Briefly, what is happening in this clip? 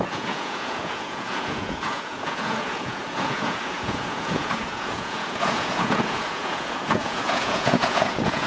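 Dog sled gliding over snow: its runners hiss and scrape in a continuous rushing noise, broken by many short knocks and jolts, with wind on the microphone.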